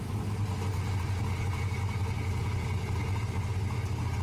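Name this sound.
truck engine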